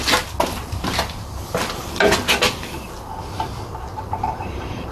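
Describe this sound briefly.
Irregular small clicks, taps and light knocks with faint rustling: a braided brake flexi hose and its metal end fitting being handled and fed through a hole in a classic Mini's rear subframe.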